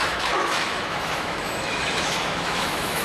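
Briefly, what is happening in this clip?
Car assembly-line machinery running.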